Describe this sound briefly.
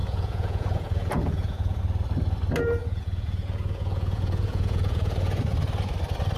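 Polski Fiat 126p's small air-cooled two-cylinder engine running steadily.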